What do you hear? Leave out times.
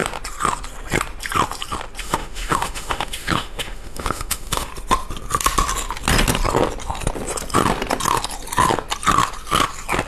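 Hard ice cubes being bitten off a frozen clump and chewed.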